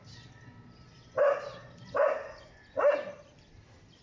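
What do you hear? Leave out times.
A dog barking.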